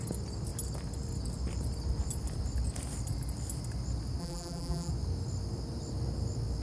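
Crickets chirping at night in a steady, high, pulsing chorus. Light clicks and taps sound over it in the first half, then stop.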